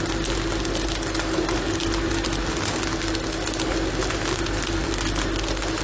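Egg fried rice frying in a pot on a gas hob, giving faint irregular crackling over a steady low hum.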